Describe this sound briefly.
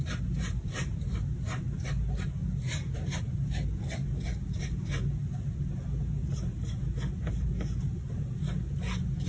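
Paintbrush scrubbing a gritty paste of baking soda and watercolor onto paper: faint, irregular scratchy strokes over a low steady hum.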